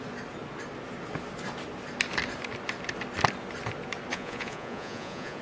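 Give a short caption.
Handling noise.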